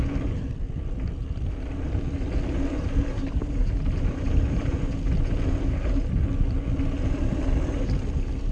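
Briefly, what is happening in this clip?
Wind buffeting an action camera's microphone as a mountain bike rolls fast down a dirt singletrack, with tyre noise on dirt and occasional knocks from the bike over bumps.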